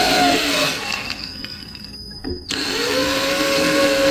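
Cordless drill with a small 5/64 bit drilling pilot holes into a wooden tabletop: the motor whine eases off about half a second in, then the drill starts again about two and a half seconds in for the next hole.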